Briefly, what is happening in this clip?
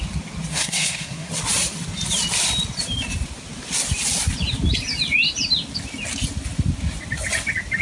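Songbirds chirping and trilling in repeated short phrases.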